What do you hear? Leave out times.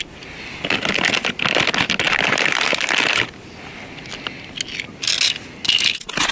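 A small plastic bag of airgun ammunition crinkling in two long stretches as rounds are picked out of it, between short sharp clicks of the rounds being loaded into a BinTac T9 extended stick magazine.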